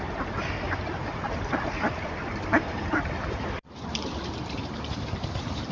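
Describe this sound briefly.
Mallard ducks quacking in short bouts over a steady outdoor wash of stream water.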